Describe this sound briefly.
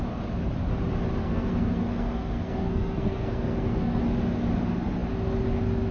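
City street traffic, a steady rush of passing vehicles with engine hum.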